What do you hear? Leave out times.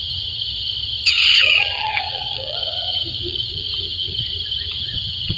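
Steady high-pitched insect drone.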